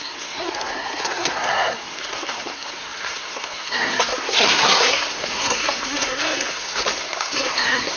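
Brown bear cubs whining in high, wavering calls several times, the impatient calls of hungry cubs waiting for food, over a shallow river running over stones. A bear splashes in the water about four and a half seconds in.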